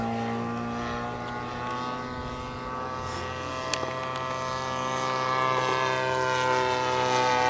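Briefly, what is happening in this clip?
Radio-controlled model airplane's engine and propeller droning steadily high overhead.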